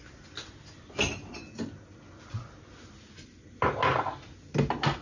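Handling clatter of a cup and coffee-machine parts being set in place: several separate sharp knocks and clicks, the loudest cluster about four seconds in.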